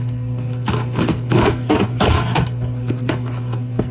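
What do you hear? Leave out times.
Hands peeling the packing tape and label off a cardboard shipping box.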